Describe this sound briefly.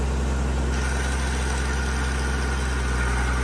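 Vintage Caterpillar crawler dozer's diesel engine running at a steady, low note while the dozer pushes dirt.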